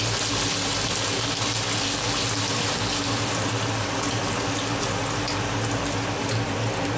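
A hot frying pan of peas and diced ham sizzling steadily as white wine is poured in from a carton.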